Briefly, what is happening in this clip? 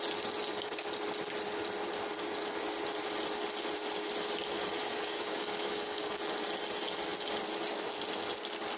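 Marinated chicken breast slices frying in hot oil in a nonstick pan: a steady sizzle with scattered small crackles.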